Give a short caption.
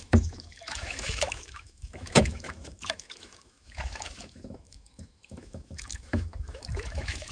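Kayak paddle strokes on calm water, with drips and small splashes and water lapping at a Delta 18 sea kayak's hull, over an uneven low rumble of wind on the microphone.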